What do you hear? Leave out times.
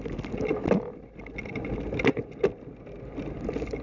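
Mountain bike ridden over snow, heard from an action camera mounted on the front fork.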